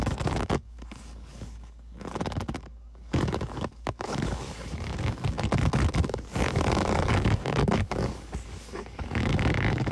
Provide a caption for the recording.
Sound effects > Vehicles
Leather Car Seat Handling
Leather seat in a Jeep Wrangler Sahara. Sound of leather chair being handled, rubbed, stretched, etc.
auto, automobile, car, chair, interior, leather, seat